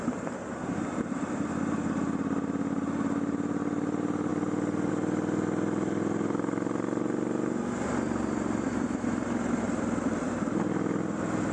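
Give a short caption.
Triumph Scrambler 1200 XE's 1200 cc parallel-twin engine running while the motorcycle is ridden, its note falling and rising again several times as the throttle eases off and picks back up.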